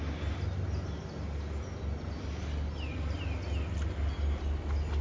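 Wind buffeting the microphone as a loud, unsteady low rumble, with three short falling bird chirps about three seconds in.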